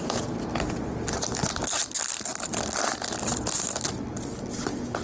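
Foil wrapper of a 2011 SP Authentic football card pack being torn open and crinkled, with cards clicking and sliding against each other. The crinkling comes in two louder stretches, about one and a half seconds in and again from two and a half to three and a half seconds in.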